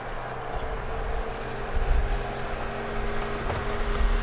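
A steady engine drone with a low, even hum that holds pitch throughout, under heavy wind rumble on the microphone.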